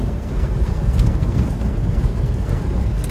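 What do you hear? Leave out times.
A 2006 VW diesel Beetle driving along a gravel dirt road, heard from inside the cabin: a steady low engine and road rumble with occasional faint clicks from the gravel.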